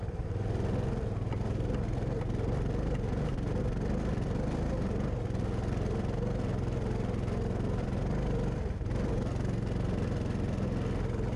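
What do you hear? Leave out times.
Coleman Mini Bike 200's small single-cylinder four-stroke engine running steadily while the bike is ridden, at a fairly constant throttle.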